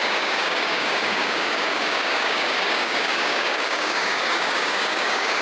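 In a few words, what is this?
wind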